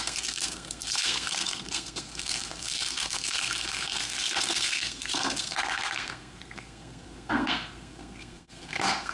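Foil wrapper of a chocolate surprise egg being peeled off and crinkled by hand for about six seconds, followed by two short handling noises near the end.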